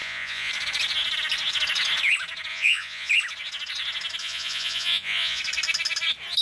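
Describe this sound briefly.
A group of male Chiroxiphia manakins calling continuously during their cooperative cartwheel display: a dense chorus of buzzy, nasal calls repeated in overlapping runs.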